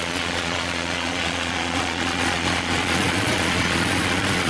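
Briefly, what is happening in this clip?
Suzuki GSX1250F's 1255 cc inline-four engine idling steadily through a Scorpion aftermarket silencer.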